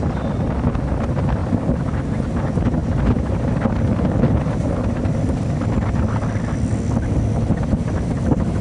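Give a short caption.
Bajaj CT100's single-cylinder four-stroke engine running steadily as the motorcycle rides along, with wind noise on the microphone.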